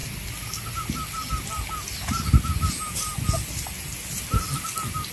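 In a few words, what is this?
bird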